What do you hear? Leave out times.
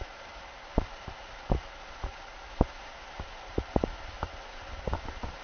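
Freight train's covered hopper cars rolling past at a distance: a steady rolling hum with irregular knocks and clunks from the wheels.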